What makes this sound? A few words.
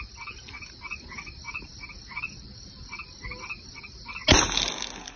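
gunshot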